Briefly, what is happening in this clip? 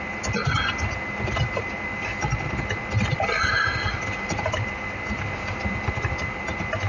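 Computer keyboard typing: irregular key clicks, with a thin steady high whine underneath.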